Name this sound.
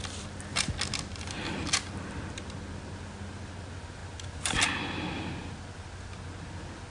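pen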